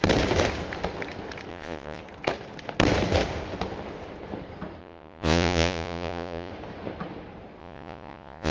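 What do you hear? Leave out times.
Daytime fireworks shells bursting over the bay.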